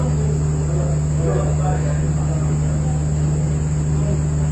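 Insects trilling steadily at a high pitch over a low steady hum, with faint distant voices now and then.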